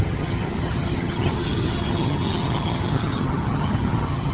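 Braided fishing line rasping as it is drawn by hand through the rod guides, in short hissing pulls over the first two seconds or so, over a steady low rumble.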